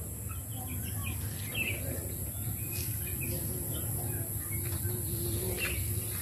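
Scattered faint bird chirps over a steady low background hum.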